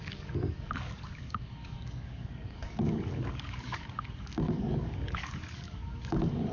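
Paddles dipping into lake water as a small boat is paddled along: splashy strokes about one every one and a half seconds, three of them in the second half, over a low steady rumble.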